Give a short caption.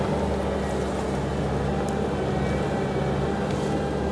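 Bobcat skid steer's diesel engine running steadily as it pulls a felled log on a tow strap.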